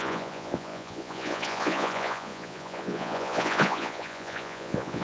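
Raft paddles dipping and splashing in lake water, with a stroke swelling about every two seconds.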